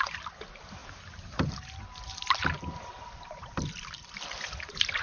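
Canoe paddle strokes in the water, a splash and pull about once a second, five strokes in all.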